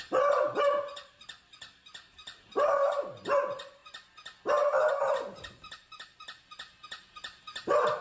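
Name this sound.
dog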